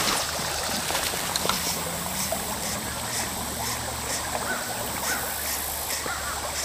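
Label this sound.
fly line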